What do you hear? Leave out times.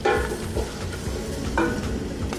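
Pork ribs frying in melting butter in a stainless steel pot, sizzling steadily, while a metal utensil stirs them with repeated clinks and short squeaky scrapes against the pot.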